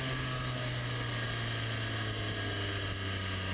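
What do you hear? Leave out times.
Motorcycle engine running at steady cruising speed on the road, heard from on board, with a steady rush of wind and road noise.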